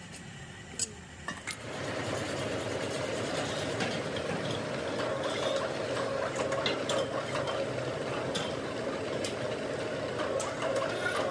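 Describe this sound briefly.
A few clinks of metal parts.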